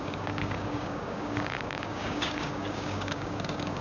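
A steady low buzz or hum with scattered short clicks and crackles, busiest about halfway through.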